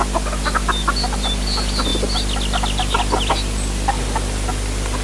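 Hens clucking faintly in short, scattered calls, with small birds chirping high above them.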